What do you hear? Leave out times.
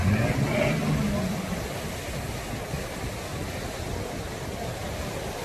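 Small waves washing up a sandy beach in a steady rush of surf.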